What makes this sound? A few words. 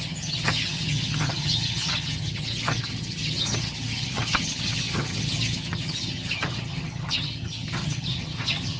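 birds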